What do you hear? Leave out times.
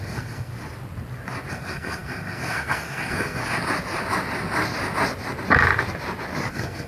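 Damp sponge rubbing back and forth over a freshly grouted glass mosaic, a fast repeating swishing as grout haze is wiped off the glass.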